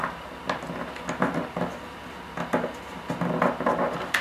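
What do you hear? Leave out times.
A sheet of origami paper being folded and creased by hand: faint, irregular rustles and crinkles with small taps as the folds are pressed flat. A steady hum runs underneath.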